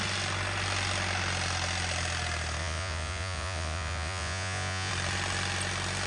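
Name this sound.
tractor engine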